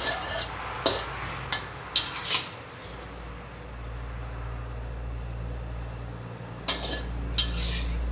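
Metal utensils scraping and clinking against a steel wok and a ceramic plate as a stir-fry is dished out: a run of short scrapes in the first three seconds, then two more clinks near the end.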